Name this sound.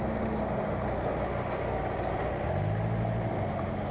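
truck engine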